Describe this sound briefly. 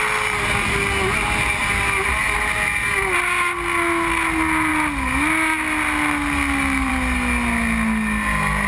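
Onboard sound of a 2001 Honda CBR600 F4i's inline-four engine at speed, with wind rushing over the microphone.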